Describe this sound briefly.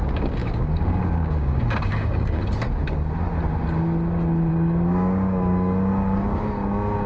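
Jokkis race car's engine heard from inside the stripped cabin, running hard at high revs.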